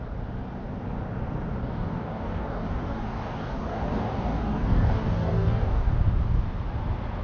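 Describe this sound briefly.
Street traffic: cars passing on the road alongside, over a steady low rumble.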